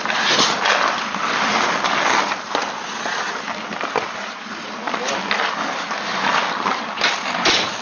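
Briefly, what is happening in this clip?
Ice skate blades scraping and carving on the ice throughout, with sharp clicks and knocks of hockey sticks on the puck and ice.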